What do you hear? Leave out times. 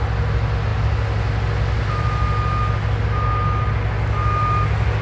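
Steady low drone of a New Holland combine harvester and tractor working across the field.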